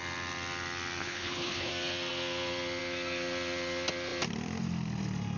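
Motorcycle engine idling steadily close by. About four seconds in, the sound changes to a deeper engine note, with a few sharp clicks.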